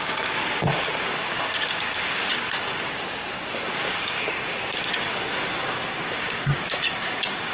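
Light clicks and taps of metal parts being handled as the clamp rings and rods of a router lift are fitted onto a trimmer router, with two duller knocks, one about half a second in and one later on.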